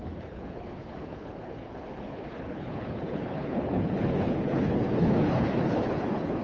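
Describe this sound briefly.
Sea waves washing onto the shore.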